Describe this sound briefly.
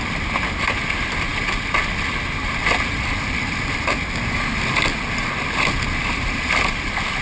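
Water rushing along and slapping against the hulls of an A-class catamaran sailing upwind through small chop, with frequent short, sharp slaps and knocks.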